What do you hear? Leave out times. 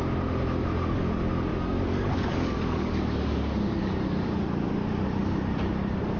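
Onboard sound of a racing go-kart driven at pace around a track: a continuous motor note whose pitch rises and falls as the kart accelerates out of corners and lifts into them.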